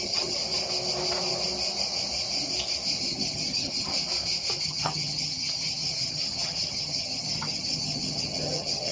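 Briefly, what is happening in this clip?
Insects chirring in a steady, continuous high-pitched drone that never lets up.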